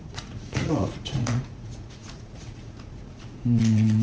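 Trading cards being handled on a playmat: scattered light clicks and slides as cards are picked up and set down. A brief low hum near the end is the loudest sound.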